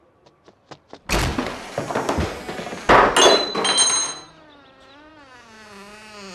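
An arched wooden front door with glass panes is unlatched with a few small clicks, pulled open with rattling and knocks, and bangs loudly about three seconds in with a brief ringing; it then gives a long wavering creak as it swings back shut.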